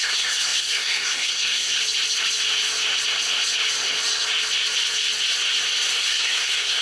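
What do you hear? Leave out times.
Forced-air pet dryer running steadily with a constant motor whine, its hose blowing air into a Bedlington terrier's damp coat.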